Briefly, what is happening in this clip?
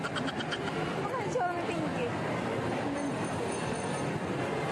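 Steady din of a busy shopping mall heard from a moving escalator: indistinct chatter over a continuous rumbling escalator noise.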